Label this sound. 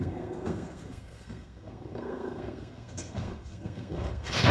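puppy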